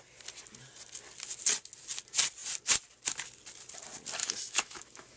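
Padded mailer envelope being handled and pulled open after being slit with a knife: irregular crinkles, rustles and small clicks.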